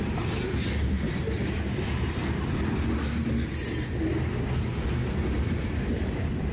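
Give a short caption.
Loaded freight train of BNSF covered grain hopper cars rolling past at speed, with the steady loud noise of steel wheels running on the rails.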